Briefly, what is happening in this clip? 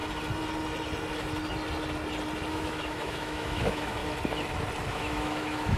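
Brushless electric motor of a Feilun FT011 RC speedboat running at steady throttle across open water, a constant whine over a hiss.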